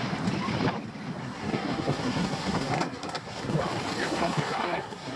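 Wind buffeting the microphone over waves slapping against a small open boat, while a crab pot is hauled up and over the side.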